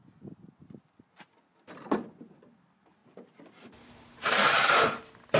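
A few faint knocks and a louder clack about one and a half seconds in, then a long scraping stroke of a hand tool shaving the edge of a wooden fence picket, with the next stroke just starting at the end.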